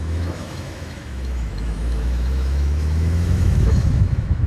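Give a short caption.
Inside a Saab car driving over a rough road: the cabin rattles and knocks sharply over the bumps, over a low engine and road rumble.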